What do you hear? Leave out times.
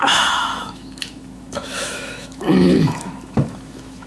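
Close-up chewing and biting of hard-boiled eggs coated in spicy masala gravy, with many small wet mouth clicks throughout.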